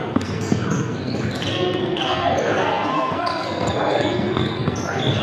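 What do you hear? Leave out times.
Gym court sound from a basketball game: a basketball bouncing on the hardwood, short high sneaker squeaks, and players' voices, echoing in a large hall.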